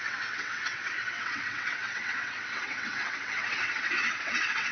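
Battery-powered toy train of James the Red Engine running along plastic track, its small motor and gears giving a steady whir.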